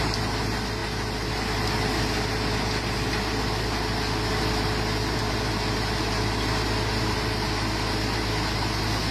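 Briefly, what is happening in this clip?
Punni Grain Cruiser combine harvester running while cutting standing wheat: a loud, steady din of engine and machinery with a constant hum.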